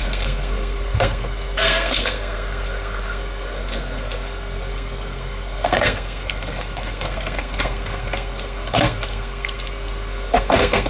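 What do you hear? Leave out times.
Irregular clicks, taps and light knocks of hands handling a laptop's plastic bottom case.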